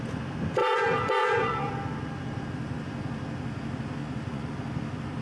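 Two short blasts from a Hornblasters air horn on a pickup's on-board air system, about half a second in. Each blast sounds several notes at once, over a steady low hum.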